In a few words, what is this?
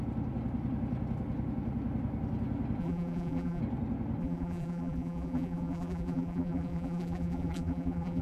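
diesel locomotive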